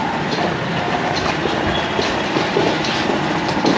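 A train running past, a steady rumble without a clear start or stop.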